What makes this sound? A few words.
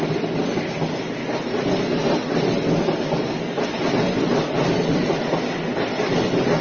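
train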